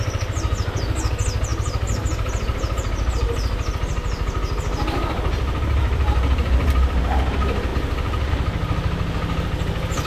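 Yamaha Aerox v2 scooter's single-cylinder engine running steadily, growing louder and deeper for a couple of seconds past the middle. Over it, a quick run of high chirps sounds through the first half.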